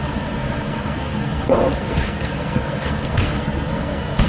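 Steady low kitchen hum broken by three sharp knocks, the loudest about one and a half seconds in and the others near the middle and near the end.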